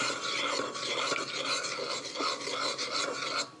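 Metal spoon stirring a homemade deodorant mixture in a ceramic bowl, scraping steadily against the bowl. The scraping stops shortly before the end, followed by a single click.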